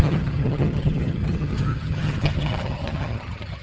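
Wind buffeting the microphone while a mountain bike rolls fast over a dirt trail, with tyre rumble and a few short rattles from the bike. It dies down over the last second.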